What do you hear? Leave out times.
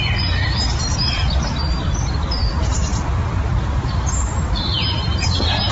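Small birds chirping and calling on and off, over a steady low background rumble.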